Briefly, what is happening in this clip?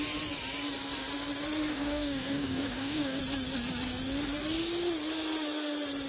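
Electric angle grinder running with an abrasive attachment, scouring rust and muck off an old metal trolley frame. The motor's pitch dips and rises over and over as the tool is pressed onto the metal and eased off, over a steady harsh hiss.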